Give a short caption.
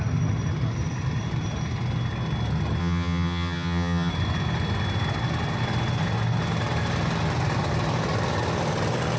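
Vehicle engine running steadily with a low hum.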